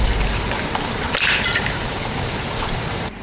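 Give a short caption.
Kitchen preparation sounds: oil pouring into a glass baking dish.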